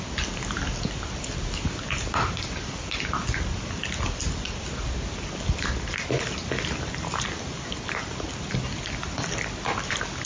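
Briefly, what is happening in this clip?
Chinese crested dog chewing something crunchy: irregular, sharp crunches and bites, close to the microphone.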